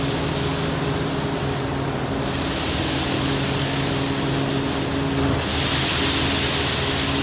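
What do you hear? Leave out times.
Heavy dump truck running at the street.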